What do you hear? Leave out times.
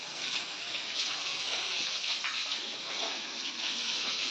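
Water from a hose sprayed hard against concrete walls: a steady hiss of spray and splatter.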